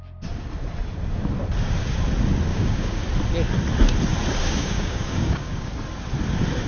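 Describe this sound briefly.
Wind buffeting the microphone over sea surf washing against rocks.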